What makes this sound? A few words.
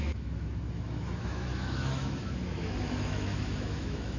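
road traffic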